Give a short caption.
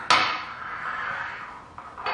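Metal forks tapping and clinking against small glass tea glasses and glass bowls.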